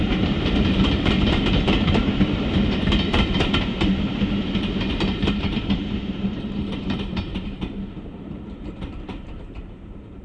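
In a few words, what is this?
steam train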